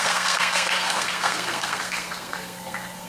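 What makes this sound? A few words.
audience applause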